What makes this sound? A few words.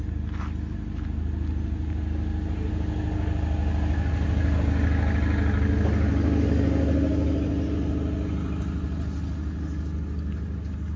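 engine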